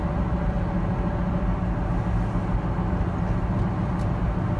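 Car cruising at highway speed, heard from inside the cabin: a steady low rumble of road and engine noise.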